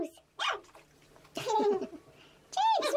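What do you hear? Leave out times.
High-pitched child's voice, vocalising and laughing in short phrases with no clear words.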